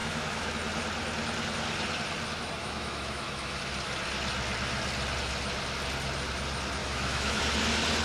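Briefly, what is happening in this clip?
Two EMD GP38-2 diesel locomotives approaching, their 16-cylinder two-stroke engines rumbling low and growing louder as they draw near.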